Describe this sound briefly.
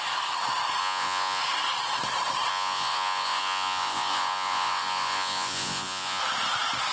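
Kitchen sink spray head running a steady hiss of water onto a plastic-mesh dishwasher fine filter and into a stainless steel sink.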